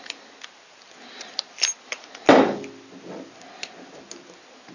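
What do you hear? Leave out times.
Chrome kitchen mixer tap with a flexible hose being unboxed and handled: scattered clicks and knocks, with two louder knocks.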